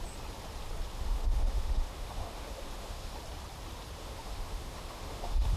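Lake water sloshing gently around the shallows, with wind rumbling on the microphone; the rumble gusts louder near the end.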